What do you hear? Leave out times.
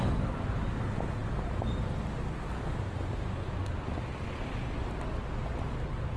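Steady street traffic noise around a motorcycle taxi moving through slow traffic.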